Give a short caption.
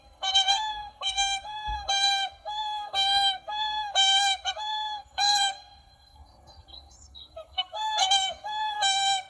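Two whooper swans bugling.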